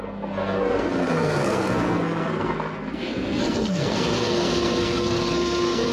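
Piston-engined propeller aircraft flying past, several engine notes overlapping and falling in pitch as they go by, one dropping steeply about four seconds in, then a steadier engine note.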